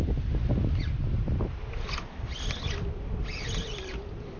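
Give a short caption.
Wind buffeting the microphone, with the canal's water washing along the rocks.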